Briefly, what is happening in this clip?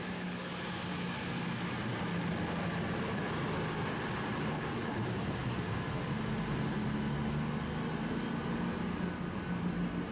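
Two coupled Class 220 Voyager diesel-electric units pulling out.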